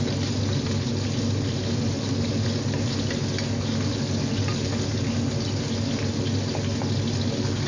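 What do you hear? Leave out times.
Potato and eggplant pieces frying in a pan, sizzling steadily over a steady low hum.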